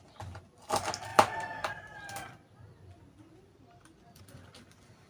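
A large sheet of manila paper crackles and rustles for about two seconds, starting about half a second in, as it is unrolled and pressed flat onto a wall. A drawn-out pitched call sounds faintly behind it.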